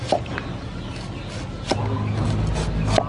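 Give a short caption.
Kitchen knife slicing red shallots on a wooden chopping board.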